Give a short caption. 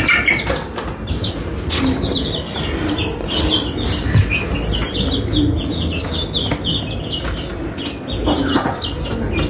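Chicken chicks peeping: a steady stream of short, high cheeps.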